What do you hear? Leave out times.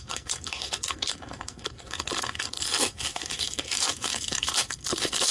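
Foil-lined hockey card pack wrappers being torn open and crinkled by hand.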